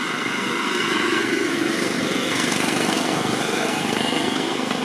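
Steady hum of distant motor traffic, growing a little louder about a second in and then holding.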